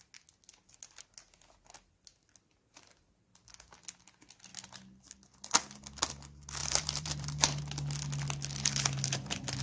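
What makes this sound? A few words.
cellophane wrap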